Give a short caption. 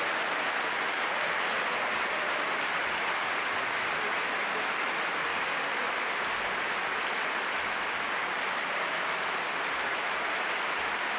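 Large concert-hall audience applauding, a steady, even clapping that holds at one level throughout.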